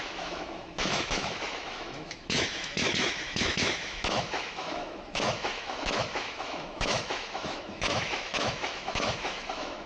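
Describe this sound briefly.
Pistol fired in quick strings of shots during a practical shooting stage.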